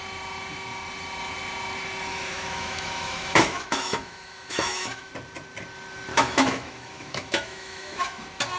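Rice cake popping machine running: a steady hum of its motor and hydraulic pump, with a string of sharp cracks and short hisses from about three and a half seconds in as the machine cycles.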